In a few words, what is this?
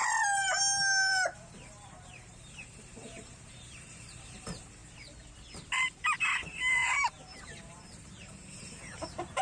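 rooster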